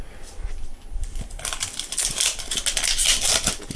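Foil wrapper of a Pokémon trading-card booster pack crinkling and tearing as it is opened by hand: a dense run of crackles from about halfway through, after a few quieter handling sounds.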